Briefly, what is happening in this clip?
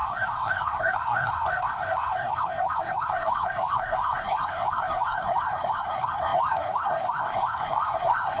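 Emergency vehicle siren sounding a fast yelp: a loud wail sweeping rapidly up and down at an even rate without a break.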